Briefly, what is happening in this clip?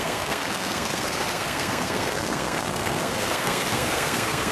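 Boeing PT-17 Stearman biplane's radial engine and propeller with heavy wind noise in the open cockpit, loud and steady.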